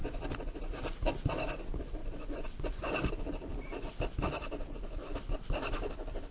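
Fine fountain pen nib writing fast cursive on notebook paper: a run of quick, irregular scratching strokes as the nib glides across the page.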